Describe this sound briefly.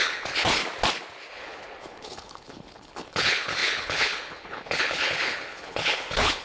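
A pistol fired in quick pairs, some thirty shots in all, with short breaks between strings of fire.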